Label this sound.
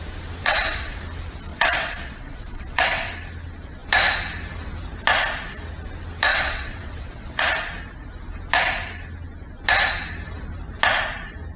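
metronome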